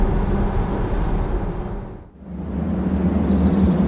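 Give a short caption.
Tyres of a Volkswagen ID.3 electric car hissing on a wet road.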